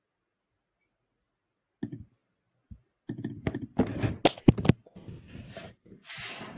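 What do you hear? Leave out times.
Computer keyboard typing in a quick run of keystrokes, preceded by a few single clicks.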